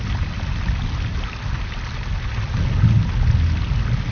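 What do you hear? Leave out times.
Koi pond waterfall and brook: a steady rush and splash of falling, running water.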